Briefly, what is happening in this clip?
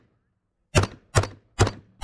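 Rifle shots fired by the shooter on a rifle stage.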